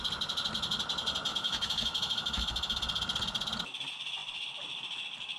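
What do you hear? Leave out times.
Small live-steam garden-railway locomotive running, heard up close on the moving engine: a steady rumble and rattle of wheels on the track with a continuous high hiss.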